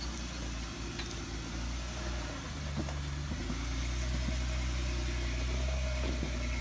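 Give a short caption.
Willys jeep engine running at low revs under load while crawling over rock ledges. The revs rise and fall as the throttle is worked.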